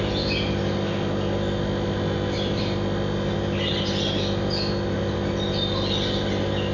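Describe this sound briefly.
Steady low hum of an aquarium air pump running, with small birds chirping in scattered bursts over it.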